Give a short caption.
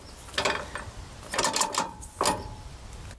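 A few sharp metallic clicks and clinks, scattered and irregular, some with a brief ring: hand tools and steel parts being handled on a boat trailer.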